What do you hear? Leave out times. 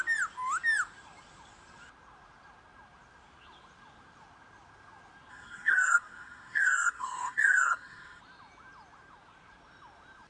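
Black-throated laughingthrush singing: loud, clear whistled notes that slide down in pitch, delivered in quick bursts of several notes with pauses between.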